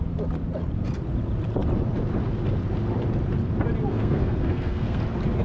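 Boat engine running steadily under way, with heavy wind buffeting the microphone.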